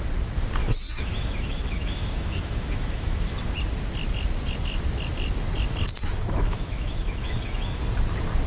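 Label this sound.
bird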